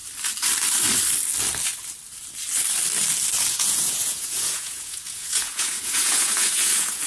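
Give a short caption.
Clear plastic wrapping film crinkling and rustling as it is pulled and unwound by hand from a parcel, in irregular handfuls with short pauses between.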